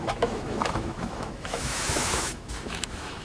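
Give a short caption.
Handling noise: scattered light clicks and knocks as plastic toy tanks are shifted about on a fabric play mat and the camera is moved.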